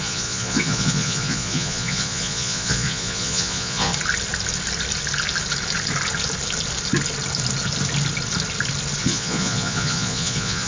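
Steady running water, like a tap running.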